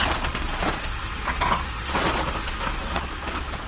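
Frozen raspberries being handled and dropped into plastic tubs: a string of irregular light clicks, rustles and small knocks.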